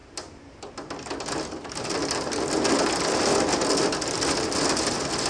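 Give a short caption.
Thunderstorm rain pouring down.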